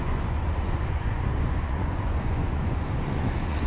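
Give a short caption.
Wind rush buffeting the camera microphone and tyre noise from an electric motorbike ridden along a road while gathering speed; there is no engine note, since the hub motor is electric.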